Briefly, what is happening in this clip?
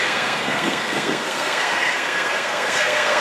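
Steady drone of large container ships' engines and machinery carried across the river, with faint steady whining tones over it and irregular gusts of wind on the microphone.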